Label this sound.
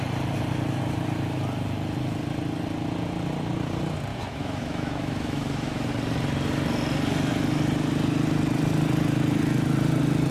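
jet engine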